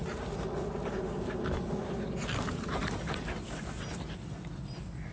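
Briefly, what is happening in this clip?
Staffordshire bull terrier panting as it runs and pushes a large inflatable ball across grass.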